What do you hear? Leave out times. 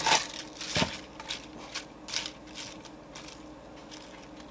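Scattered clinks and taps of kitchen utensils and dishes on a counter.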